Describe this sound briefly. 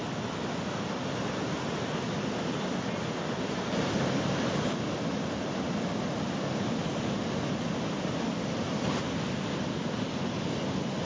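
Ocean surf: a steady wash of breaking waves.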